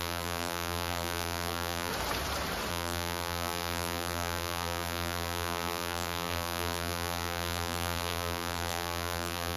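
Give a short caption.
Steady flowing water with a dense, constant patter of falling drops, even and unchanging throughout.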